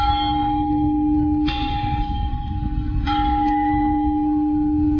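Makeshift hanging steel bell, an old wheel rim on a tripod, struck three times by hand with a clapper about one and a half seconds apart. Each strike rings on in a long, clanging metallic tone.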